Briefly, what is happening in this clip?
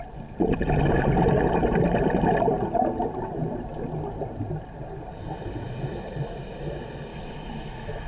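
A scuba diver breathing through a regulator underwater.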